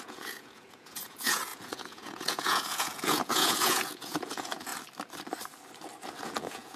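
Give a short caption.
Hands handling a cardboard trading-card hobby box and its packs close to the microphone: irregular scraping and rustling of cardboard.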